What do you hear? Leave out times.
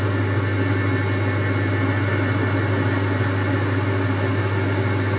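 Boxford metalworking lathe running steadily, a low motor and gear hum with a few steady higher tones, as a tool cuts at the centre of a spinning bar's end face.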